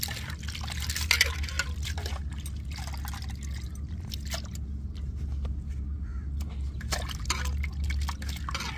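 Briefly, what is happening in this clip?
Water splashing and dripping as cut squid rings are washed and squeezed by hand in a metal basin of water, in irregular bursts with quieter gaps.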